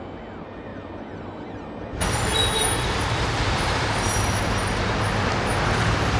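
A quiet low hum gives way suddenly, about two seconds in, to loud city street traffic noise: cars and a taxi running close by.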